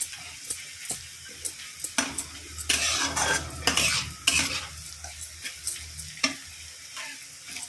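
Sliced onions and green chillies sizzling in oil in a kadhai, browned, while a flat metal spatula stirs and scrapes them around the pan in quick, irregular strokes.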